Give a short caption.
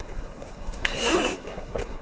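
Close-miked eating sounds.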